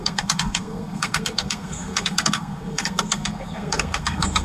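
Quick runs of small plastic clicks from a VHF marine radio's front-panel controls being worked by hand while it is checked for signals on channel 16.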